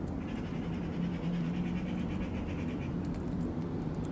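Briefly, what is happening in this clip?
Eurasian red squirrel eating a raw egg: faint, scattered small clicks and scratches of its teeth and claws on the eggshell, over a low steady hum.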